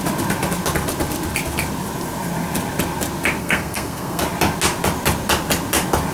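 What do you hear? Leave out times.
Percussion-style head massage.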